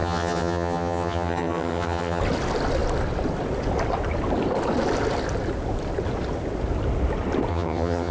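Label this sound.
water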